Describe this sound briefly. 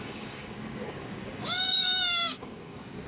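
A kitten meowing over and over.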